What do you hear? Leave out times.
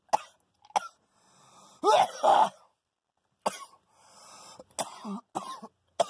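A man coughing in a string of short, separate coughs.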